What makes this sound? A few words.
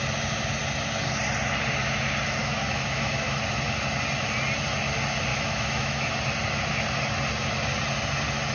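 jet engine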